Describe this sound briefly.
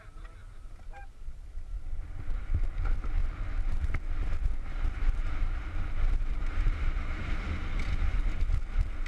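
Wind buffeting a helmet-mounted action camera while a downhill mountain bike rattles over a rough, rocky dirt trail at speed.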